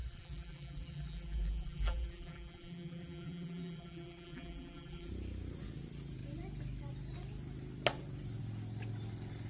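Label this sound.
insects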